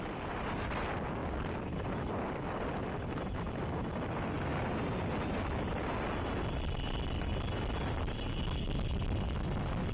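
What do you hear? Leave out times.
Loud, steady wind buffeting on the microphone of a phone carried on a moving vehicle, with the running of motor vehicles underneath.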